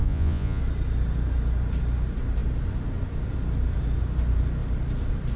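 A steady low rumble from an unseen source, with faint rustling and small ticks as crappie fillets are pressed and turned in dry breading in a foil pan.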